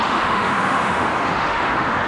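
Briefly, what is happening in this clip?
Road traffic noise: a steady hum of tyres and engines, with passing cars swelling up and fading away several times.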